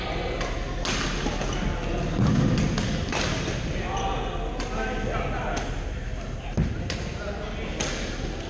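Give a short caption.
Badminton rackets striking shuttlecocks again and again across several courts in a gym hall, with footfalls on the wooden floor and a few louder knocks, over the chatter of players' voices.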